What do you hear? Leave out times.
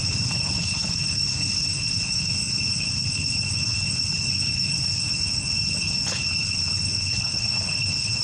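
A steady, high-pitched insect drone.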